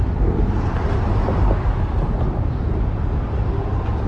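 Steady low rumble of wind on the microphone and wheels rolling on pavement while riding an Exway electric skateboard.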